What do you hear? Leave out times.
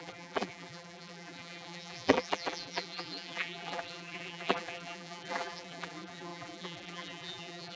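Spring rain falling around a forest pond: steady light hiss with many single loud drops striking close by at irregular moments.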